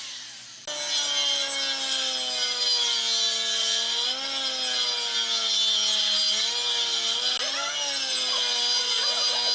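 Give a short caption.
Angle grinder fitted with a sanding disc running steadily as it sands a wooden board.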